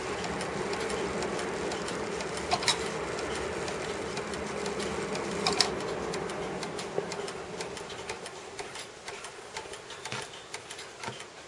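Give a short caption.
1910s Junghans wall-clock striking train running: the gears and fly whir steadily.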